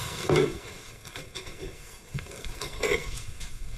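Kitchen knife cutting through the crisp golden crust of an oven-fried cheese patty: a few crunching crackles, the loudest about half a second in and again about three seconds in.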